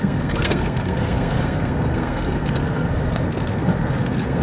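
Steady noise inside a vehicle's cabin, with a few faint clicks, one a little under a second in.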